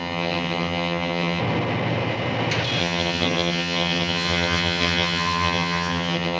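Steady hum and whine of submarine missile-compartment machinery, with high steady tones over it. A second set of higher tones comes in about two and a half seconds in and cuts off about five and a half seconds in, with a short lower tone just before.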